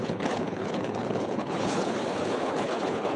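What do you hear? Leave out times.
Wind buffeting the camera microphone.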